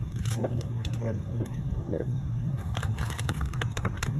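Crackling of a plastic snack bag being grabbed off the shelf, a quick run of crinkles late on, over a steady low hum.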